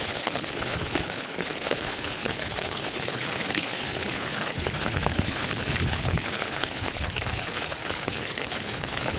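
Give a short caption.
Wind on an open beach: a steady hiss.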